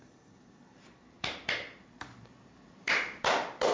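One person clapping their hands. Two claps come about one and a half seconds in, then steady clapping at about three claps a second begins near the end.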